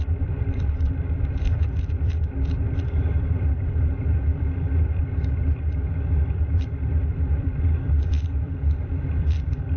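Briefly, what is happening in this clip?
Steady wind rumble and road noise on a handlebar-mounted GoPro Hero's microphone while cycling along a road, with frequent sharp clicks and rattles.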